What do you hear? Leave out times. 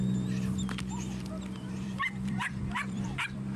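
Belgian Malinois puppy giving short, high-pitched yipping barks in excitement at a bite rag being teased in front of it: four quick yips.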